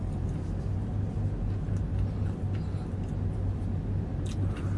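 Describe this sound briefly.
Steady low hum of a vehicle engine running at idle, heard inside the cabin, with faint crackles of a crispy fried chicken sandwich being bitten and chewed.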